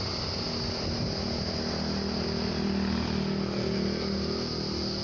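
Truck diesel engine idling steadily, its hum swelling a little around the middle, over a constant high insect trill.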